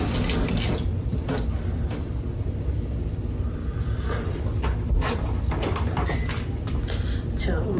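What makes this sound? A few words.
hiss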